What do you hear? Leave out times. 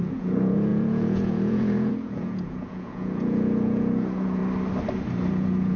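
Ford Mustang GT's 5.0 Coyote V8 with the mufflers deleted and the resonators kept, accelerating, heard from inside the cabin with a window down.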